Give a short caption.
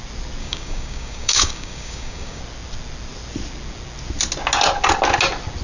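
Hands handling a DJI Osmo Action camera and its plastic packaging pieces.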